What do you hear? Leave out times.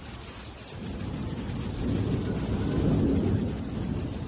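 Violent rainstorm: heavy rain and strong gusting wind, with the gusts rumbling on the microphone.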